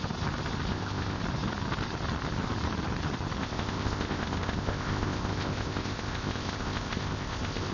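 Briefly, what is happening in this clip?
Outboard motor of a river boat running steadily underway, with wind noise on the microphone and water rushing past the hull.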